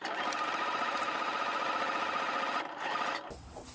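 Computerised domestic sewing machine stitching a seam in fabric, running faintly with a rapid, even stitch rhythm for about two and a half seconds, then a brief second run before it stops.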